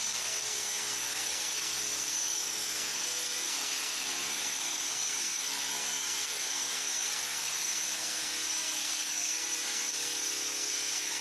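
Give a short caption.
Align T-Rex radio-controlled model helicopter running: a steady high motor whine over the hum of the spinning rotors.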